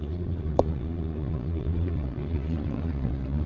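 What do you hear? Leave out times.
Road and engine noise of a car heard from inside the cabin at highway speed.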